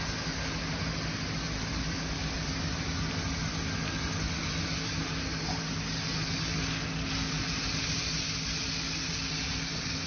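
Battery-powered sprayer's pump running with a steady hum while its water jet hisses against solar panel glass. The sound dips briefly about six and a half seconds in.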